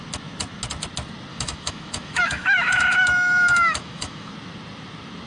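A rooster crowing once: a few short notes, then one long held note about a second long that drops at the end. Scattered sharp clicks and a steady low background hiss go with it.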